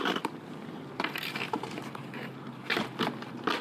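Roller hockey play on an asphalt driveway: hockey sticks clacking against the pavement and the ball, with irregular sharp knocks that bunch together in the last second and a half.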